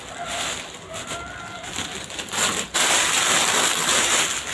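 Rustle of a ceruti dress being handled and swung, quiet at first and then loud from about three seconds in.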